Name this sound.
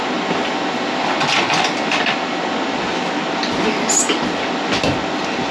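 whisk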